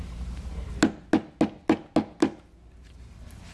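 A small mallet tapping a seat-cover retainer pin home into a hole in a steel seat frame: six quick, sharp taps, about three a second, starting about half a second in.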